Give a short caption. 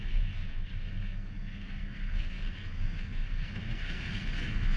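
Car driving slowly on a paved road, heard from a camera mounted outside on the hood.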